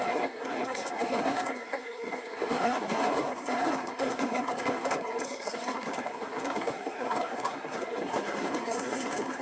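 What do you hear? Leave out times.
Road-rail excavator running with a steady high whine over the engine and hydraulic noise, heard from inside the cab.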